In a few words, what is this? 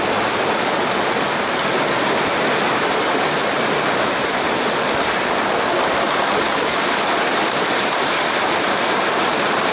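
water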